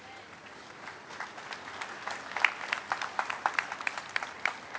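A large congregation applauding: a haze of crowd noise with scattered hand claps that pick up about one and a half seconds in.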